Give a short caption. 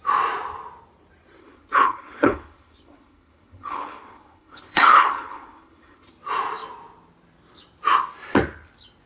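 Hard, forceful breathing from a lifter straining through double kettlebell jerks with two 28 kg kettlebells.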